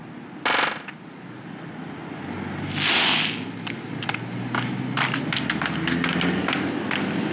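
High-heeled shoes clicking on pavement in quick irregular steps from about halfway through, over low street background. They are preceded by a sharp bang about half a second in and a short hissing whoosh a couple of seconds later.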